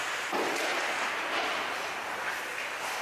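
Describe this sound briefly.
Ice hockey practice on an indoor rink: skates scraping the ice.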